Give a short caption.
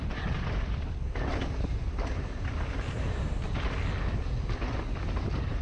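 Wind buffeting the microphone of a camera on a mountain bike moving fast down a dirt trail, with frequent knocks and rattles from the bike over rough ground.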